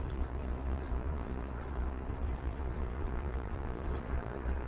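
Steady low vehicle rumble with an even hiss of road or engine noise, as heard from inside a car.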